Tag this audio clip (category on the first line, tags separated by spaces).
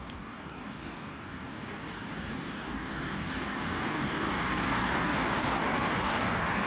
Sound effects > Vehicles
car tampere